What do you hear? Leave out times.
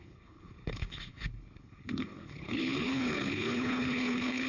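A 450-class sport quad's single-cylinder engine, heard from a camera on the machine.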